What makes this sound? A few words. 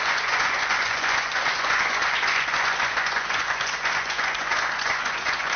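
applause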